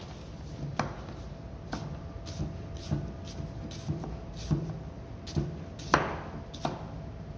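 Chef's knife slicing through a red onion and knocking on a plastic cutting board: about ten separate cuts at an uneven, unhurried pace, the loudest about six seconds in.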